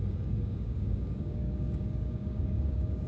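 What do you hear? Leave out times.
Cabin noise inside an Embraer 175 jet on approach with flaps extended: a steady low roar of airflow and its GE CF34 turbofan engines.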